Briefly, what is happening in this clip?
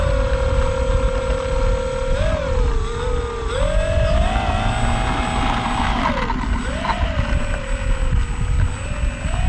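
Small electric motor and propeller whining, its pitch rising and falling with throttle changes.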